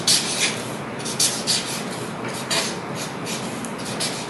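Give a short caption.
Marker writing on paper: many short, irregular scratchy strokes one after another as letters are drawn.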